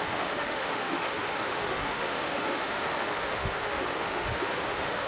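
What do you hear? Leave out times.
Small waterfall pouring down a rock chute into a pool.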